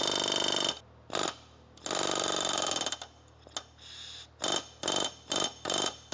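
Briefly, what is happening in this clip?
Pneumatic rivet gun hammering solid rivets into aluminium sheet.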